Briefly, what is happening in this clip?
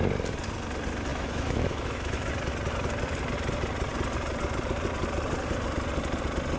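Enduro dirt bike engines revving on a trail.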